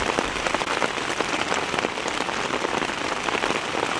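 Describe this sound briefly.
Heavy rain pattering steadily, a dense hiss of drops.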